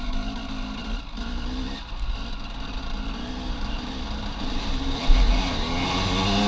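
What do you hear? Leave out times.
Enduro motorcycle engine revving up and down as it is ridden.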